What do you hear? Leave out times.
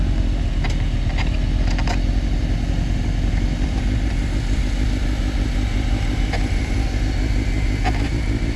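Sport motorcycle engine running at low speed, with wind rumbling over the microphone.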